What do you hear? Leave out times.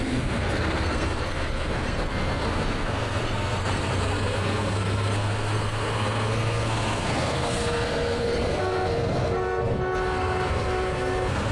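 Heavy truck engine running steadily.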